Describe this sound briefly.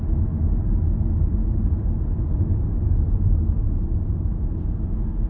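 Steady low rumble of a car driving in town, its engine and tyre noise heard from inside the cabin, with a few faint ticks now and then.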